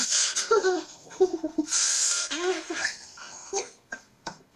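A man laughing hard, with long wheezing in-breaths between voiced laughs, dying down into a few short breathy chuckles near the end.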